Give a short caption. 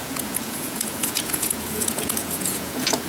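Small clicks and clacks of Beyblade parts being fitted together by hand, a metal fusion wheel against a plastic clear wheel and face bolt.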